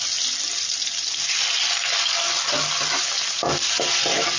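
Chopped onions sizzling in hot oil with mustard seeds in a wide metal kadai, stirred with a spatula. A few clinks of the spatula against the pan come in the second half.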